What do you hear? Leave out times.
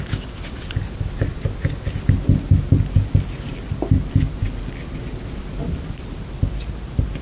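Spoon stirring a thick gochujang and soy sauce mixture in a small ceramic bowl. Wet squishing.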